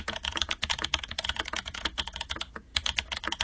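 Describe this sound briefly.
Steady fast typing on a gasket-mounted Gemini TKL mechanical keyboard with lubed KTT Strawberry linear switches, an aluminium plate, a polycarbonate case and GMK keycaps: a dense run of key clacks with a few brief pauses.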